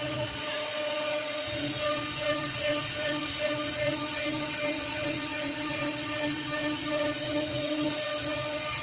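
J-1325 CNC router spindle running with its bit cutting into teak wood: a steady whine over the rasp of the cutter.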